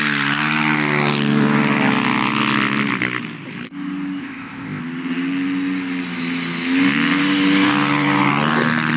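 Dirt bike engines revving, the pitch rising and falling again and again as the motocross bikes accelerate and back off across the snow. The sound breaks off sharply for a moment about three and a half seconds in, then the revving carries on.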